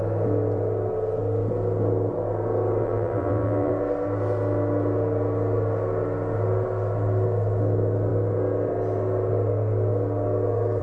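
Large hand-held Chinese gong ringing on loudly and steadily after being struck, a deep hum under a higher shimmer of many tones that waver slightly as the gong is carried about.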